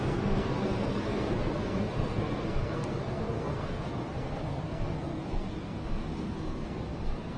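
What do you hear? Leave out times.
Road traffic on a wet city street.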